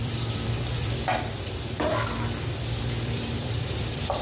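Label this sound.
frying pan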